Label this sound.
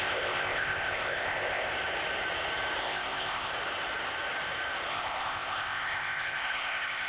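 jet engine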